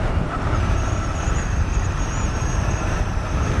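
Riding noise from a Honda CG 160 Titan motorcycle moving slowly: wind rushing over the body-mounted camera's microphone, mixed with the bike's single-cylinder engine running steadily.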